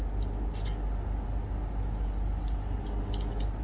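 A steady low hum with a few faint ticks and scratches from a box cutter working at the plastic wrap on a cardboard box.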